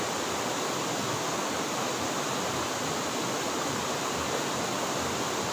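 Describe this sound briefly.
Small cascade on a rocky stream, white water rushing over the rocks in a steady, unbroken wash.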